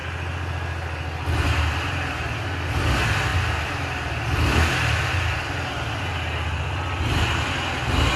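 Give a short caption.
2005 Honda VT125 Shadow's 125 cc V-twin idling.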